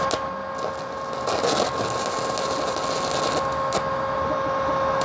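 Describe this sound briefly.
Stick (MMA) welding arc from a Benz MMA 120 inverter welder set to about 80 amps, crackling and sputtering on steel and dropping out and restriking several times. A steady high whine runs underneath.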